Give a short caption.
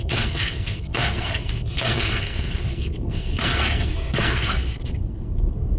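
Sharp cracks and snaps from a coconut palm's fruit bunch as green coconuts are worked loose. About six irregular cracks.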